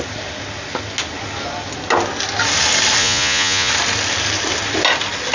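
Eggplant slices frying in a little oil in a nonstick frying pan; about two and a half seconds in, the sizzle grows louder as more slices go into the hot pan. A few sharp clicks of a utensil against the pan sound through it.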